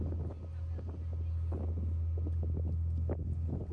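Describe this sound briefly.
Wind rumbling on the microphone aboard a moving boat.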